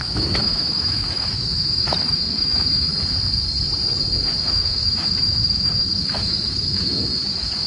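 A steady, high-pitched drone of insects, with a few faint clicks over it.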